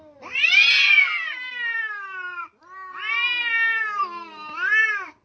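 Domestic cat caterwauling in a face-off with another cat: two long, drawn-out yowls that rise and fall in pitch, the first louder. It is a hostile threat call between two cats squaring up.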